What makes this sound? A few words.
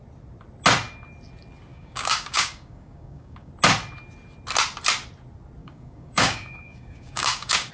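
airsoft pistol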